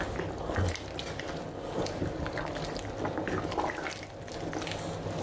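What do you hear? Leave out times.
A stainless-steel pot of chicken curry with potatoes bubbling on the stove, stirred with a wooden spoon that knocks and scrapes against the pot in many small clicks.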